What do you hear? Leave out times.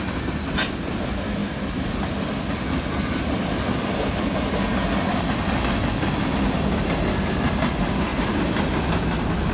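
Freight cars of a manifest train (tank cars and covered hoppers) rolling past close by: a steady rumble of wheels on rail.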